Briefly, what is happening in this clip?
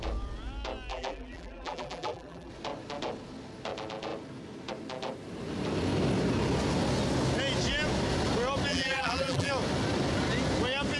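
Small plane's engine and propeller droning loudly and steadily inside the cabin, with voices raised over it.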